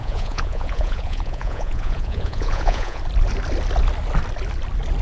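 Wind buffeting the microphone with a steady low rumble, over water lapping against the boat.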